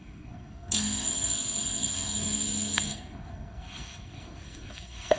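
Direct-drive brushless gearless hub motor run briefly on the throttle: a steady electric whine with a high-pitched controller tone for about two seconds. It cuts off suddenly as the throttle is released, and a single click follows near the end.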